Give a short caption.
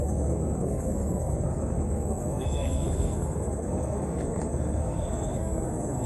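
Steady high-pitched drone of a summer insect chorus.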